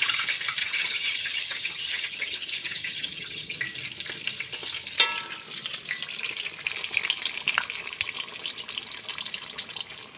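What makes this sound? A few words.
deep frying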